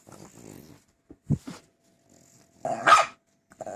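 Pekingese dogs growling at each other in play: a low, wavering growl at the start, a loud sharp bark about three seconds in, and another growl beginning near the end. A short low thump comes about halfway through.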